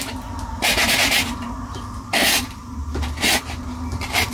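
A small metal part of a Garrard 86 SB turntable motor being rubbed by hand on sandpaper to take off glue residue. There is a quick run of short scratchy strokes about a second in, then single strokes about once a second.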